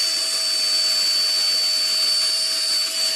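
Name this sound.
electric blower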